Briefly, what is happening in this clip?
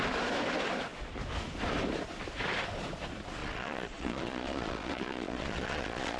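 Snowboard edges scraping over packed snow through a run of turns, the scrape swelling and fading with each turn, with wind buffeting the microphone.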